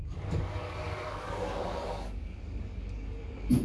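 Bonfedi roped hydraulic elevator's valve hissing loudly for about two seconds and then cutting off sharply, over a steady low hum. A short sharp clack comes near the end.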